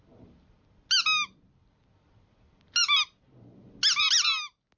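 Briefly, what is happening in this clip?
Squeaky toy squeezed in five short bursts of high, chirping squeaks, with pauses between them.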